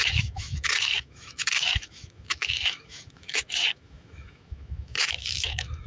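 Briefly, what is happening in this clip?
A knife slicing soft white food directly on bare rock: a run of short crunches and clicks as the blade cuts through and taps and scrapes the stone.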